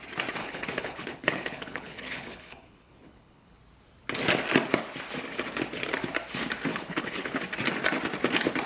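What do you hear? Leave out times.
Flour being scooped out of a paper flour bag and tipped into a glass bowl: crinkling of the paper bag and scraping of the scoop in the flour, in rapid clicky bursts, with two short pauses.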